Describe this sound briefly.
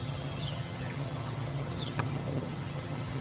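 Outdoor background: a steady low hum.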